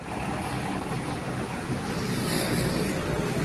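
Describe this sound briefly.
Diesel engine of a large box truck running steadily as it turns and backs up, with a low hum under road traffic noise.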